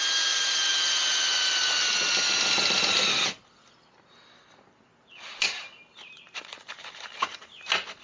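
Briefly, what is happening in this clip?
Cordless drill boring a quarter-inch hole through a metal rocker armor plate and the Jeep's body panel.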